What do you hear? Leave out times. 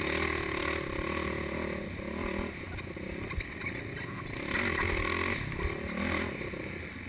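Race quad (ATV) engine revving up and down with the throttle, heard from an onboard camera, with rattling and clatter as it rides over rough ground.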